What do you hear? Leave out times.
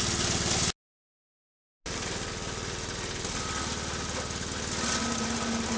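Small stationary engine running a forage chopper at a steady speed, with the cutter shredding grass and leafy stalks fed into the hopper.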